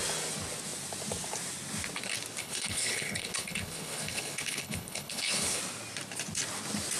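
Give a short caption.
Irregular clicks and taps of fingers typing on a MacBook keyboard and clicking its trackpad.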